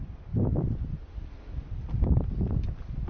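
Footsteps and rustling on a rocky path while a handheld camera is carried, with two louder low rumbles about half a second in and about two and a half seconds in.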